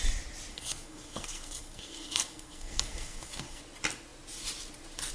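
Trading cards handled and laid down on a table: faint, scattered slides, flicks and soft taps of card stock.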